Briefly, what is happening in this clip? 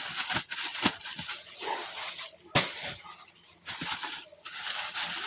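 Plastic sacks and wrapping rustling and crinkling as bales of clothing are pulled and handled.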